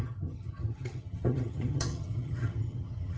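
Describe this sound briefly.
Metal clinks and knocks as a front shock absorber strut is worked onto the steering knuckle and its lower bolt fitted: about five sharp clicks.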